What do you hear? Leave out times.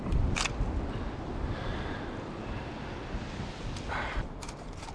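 Steady wind and sea rumble at the cliff base.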